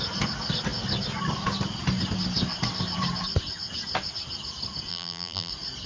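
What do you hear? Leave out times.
Insects chirping in repeated pulsing trains, with a few light knocks from bamboo poles being handled.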